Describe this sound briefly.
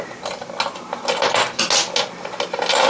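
Pliers, wire and metal jewelry pieces being handled on a worktable: irregular clicks, taps and clinks, some louder where the pliers work the wire or are set down.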